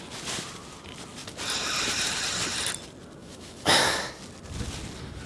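Fixed-spool reel being wound in two short spells as an angler plays a freshly hooked pike, with a sharp exhale about three and a half seconds in.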